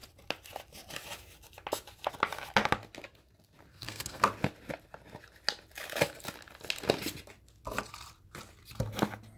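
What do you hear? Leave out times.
Plastic bag of a die-cut paper sticker pack crinkling and tearing as it is opened by hand, in irregular rustles and rips.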